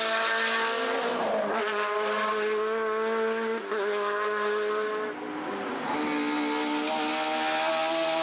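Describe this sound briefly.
Touring race cars accelerating hard uphill through hairpins one after another, their engines revving high. The pitch climbs through each gear and drops sharply at every upshift or lift, with some tyre squeal in the corners.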